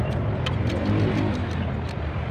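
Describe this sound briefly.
An engine running steadily in the background, with a few light metallic clicks and taps.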